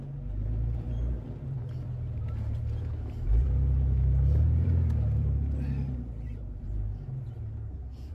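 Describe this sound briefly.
Off-road Jeep's engine working as it crawls over slickrock, heard from inside the open vehicle.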